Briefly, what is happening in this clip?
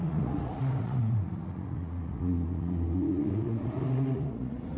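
Sports cars, among them a white BMW and a Porsche 911, driving past one after another, their engines revving up and down several times.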